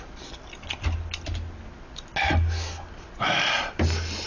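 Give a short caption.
A man eating spicy tteokbokki (Korean rice cakes in red chili sauce) with chopsticks: wet chewing, and several short, loud slurps as he sucks the sauced rice cakes into his mouth, among small clicks.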